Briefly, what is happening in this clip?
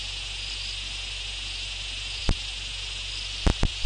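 A night insect chorus: crickets trilling in a steady, shrill band over a low steady hum. About fourteen sharp clicks are scattered through it at uneven gaps, some coming in quick twos and threes.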